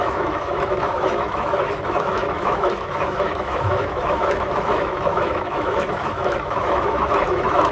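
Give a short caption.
Long-handled spoon stirring liquid homemade soap mixture of frying oil and lye with salt in a plastic bowl.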